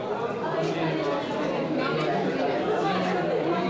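Chatter of several people talking at once, their voices overlapping.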